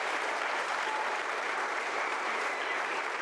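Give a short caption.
Large audience applauding: dense, steady clapping from many hands, loud throughout.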